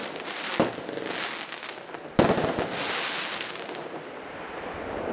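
Earth Tremor 200-shot, 20 mm fireworks cake firing aerial shells. Sharp bangs come about half a second, a half and two seconds in; the last is the loudest and is followed by a rapid crackling that trails off.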